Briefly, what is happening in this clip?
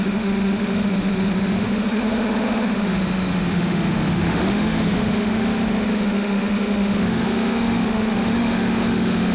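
Alien v2 FPV quadcopter's brushless motors and propellers heard from its onboard camera: a loud steady buzz whose pitch rises and dips with the throttle, with a faint high whine above it.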